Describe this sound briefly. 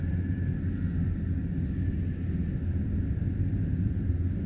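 An inflatable umpire boat's outboard motor running under way.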